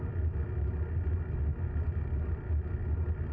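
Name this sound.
wind noise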